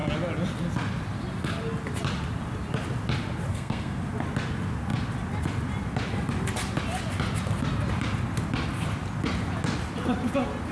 Rue des Amidonniers, Toulouse, France - Two guys play basketball
park, children playing, birds singing, crows
Two guys play basketball
Captation : Zoom H4N